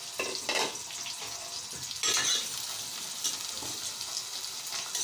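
Chopped onions frying and sizzling in hot oil in an aluminium pot as they start to brown, while a metal ladle stirs them and scrapes against the pot in several short strokes, the loudest about two seconds in.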